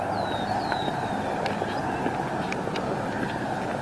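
Steady, even rumble of distant engine noise, with a few faint high falling chirps about half a second to one and a half seconds in.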